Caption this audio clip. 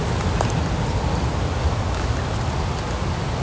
Soundscapes > Nature
Great horn owls and barn owl 08/15/2022
Great horn owls and barn owl
field-recordings, nature